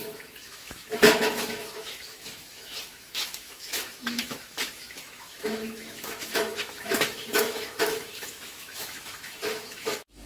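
Water splashing and sloshing in a basin, with irregular knocks and clatters as a large metal pot is handled.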